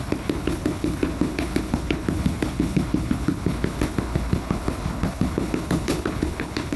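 A hand patting a Siamese cat's rump in a quick, even rhythm of soft pats, about five a second, with a few sharper ones a little past the middle.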